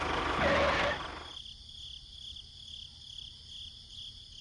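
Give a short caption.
Tractor engine running steadily.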